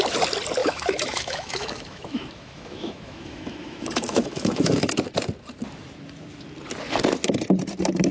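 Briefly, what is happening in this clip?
Freshly landed porgy (scup) flopping on the plastic deck of a fishing kayak: three bursts of rapid knocks and rattles, with light water sloshing.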